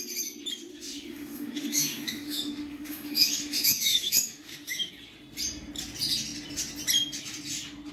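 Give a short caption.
A flock of lutino opaline peach-faced lovebirds chirping in repeated high-pitched bursts, with scattered sharp clicks and flutters.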